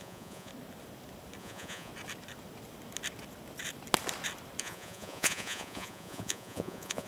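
Hoofbeats of a Friesian x Percheron draft-cross horse trotting on the arena's sand footing. After a quiet start, an uneven scatter of sharp thuds and clicks begins about one and a half seconds in and grows loudest around the middle as the horse passes close.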